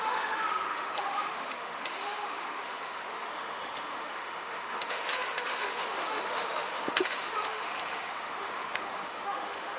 Staré Mesto, Slovenská republika - let the children play!
children's playground in the inner yard